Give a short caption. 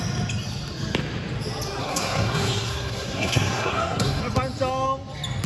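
Basketball game in a large gym hall: voices calling out over the ball bouncing and knocking on the hardwood court.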